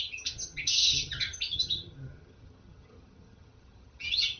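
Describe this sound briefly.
Caged European goldfinch singing.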